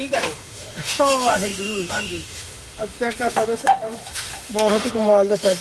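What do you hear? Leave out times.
Metal spatula stirring and scraping fried noodles on a hot flat iron griddle (tawa), with sizzling and pitched scrapes of metal on metal that glide up and down.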